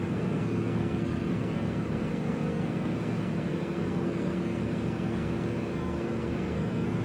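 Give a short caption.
Steady mechanical hum with several held low tones.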